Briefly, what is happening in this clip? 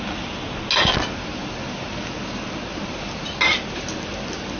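Metal utensils knocking against the steel dhokla tray as tempering is spooned on.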